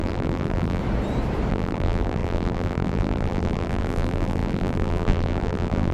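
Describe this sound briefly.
Steady city street ambience: a constant low rumble of traffic along an avenue, with a few faint small sounds on top.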